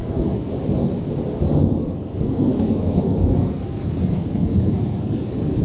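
Thunder rumbling on and on from a severe electrical storm, low and loud, swelling about one and a half seconds in and again near the end.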